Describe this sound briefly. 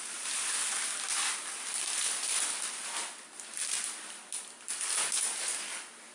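Pebble-type cat litter pouring from a plastic bag into a plastic tray of cassava flour.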